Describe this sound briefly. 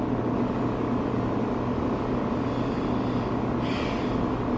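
Metal spoon clinking against a saucepan of boiling chicken.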